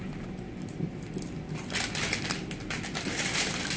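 Aluminium foil crinkling faintly as it is handled and folded around food, picking up from about halfway through.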